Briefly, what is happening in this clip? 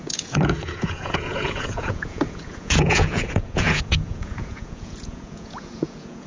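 Kayak paddling through a flooded, brushy swamp: paddle splashes and strokes, with sharp knocks now and then against the hull or paddle.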